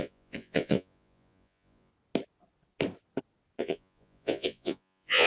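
Stylus tip tapping and clicking on a tablet's glass screen during handwriting: a string of irregular sharp taps, some in quick pairs, with a gap of about a second and a half in the middle.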